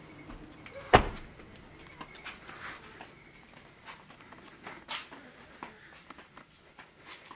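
An SUV's rear passenger door shut with one loud slam about a second in, followed by faint scattered clicks and knocks.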